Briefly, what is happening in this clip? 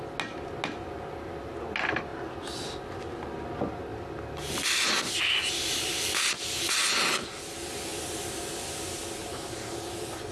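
Hammer blows ringing on steel, about twenty sharp irregular strikes, driving a chisel against the ground-down pulley of a 1969 Cadillac Eldorado's seized air-conditioning compressor to knock it off.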